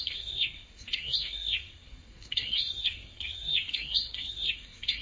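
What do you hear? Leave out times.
Flowerpecker (chim sâu đầu đỏ) calling.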